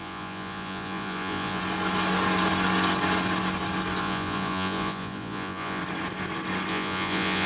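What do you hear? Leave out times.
A boat's engine running steadily with a constant hum, mixed with wind and water noise.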